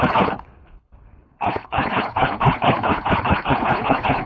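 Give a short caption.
Airsoft rifle firing on full-auto in a series of bursts of rapid, evenly spaced shots.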